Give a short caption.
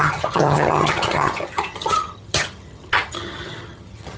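Water from a bathroom tap running and splashing in two spells, as in rinsing at the sink during a wet shave.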